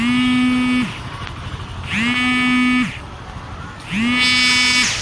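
A steady hooting tone, each about a second long with a short upward slide at the start and a drop at the end, sounding three times about two seconds apart.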